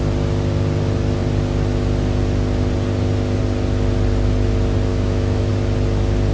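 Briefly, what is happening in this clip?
Steady electrical mains hum with a constant hiss underneath and nothing else: the empty sound track of a silent film transfer.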